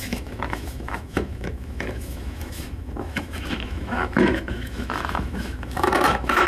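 Hands handling and turning a cardboard product box: scattered rubbing and light taps on the cardboard, a sharp knock about four seconds in, then a quick run of scraping strokes near the end.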